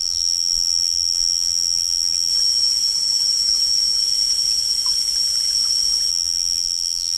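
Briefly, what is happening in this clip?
Steady high-pitched drone of forest insects, several shrill tones held without a break.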